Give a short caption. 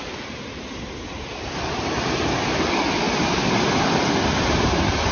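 Lake Michigan waves breaking and washing up a sandy beach.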